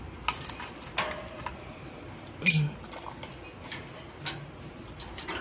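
African lovebirds stirring in a wooden nest box and cage: scattered soft squeaks, scratches and clicks, with one louder, brief sound about two and a half seconds in.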